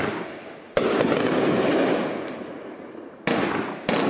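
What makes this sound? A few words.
firework cake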